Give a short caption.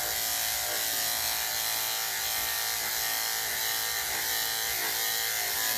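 Electric dog grooming clippers running with a steady motor hum while shaving a Lhasa Apso's coat.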